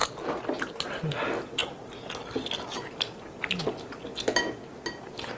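Close-miked eating sounds: chewing and mouth smacks on tteokbokki rice cakes in sauce, with scattered light clicks of metal chopsticks against a ceramic bowl. A brief ringing clink about four and a half seconds in.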